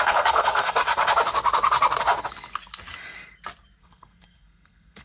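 Plastic hairspray lid twirled quickly against a dye ink pad, a fast scrubbing rhythm of about nine strokes a second that stops about two and a half seconds in. A single light click follows about a second later.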